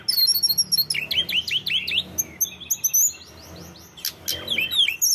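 Hill blue flycatcher singing hard: a fast, varied run of high chirps, slurred whistles and trills, in loud bursts with a short lull about four seconds in.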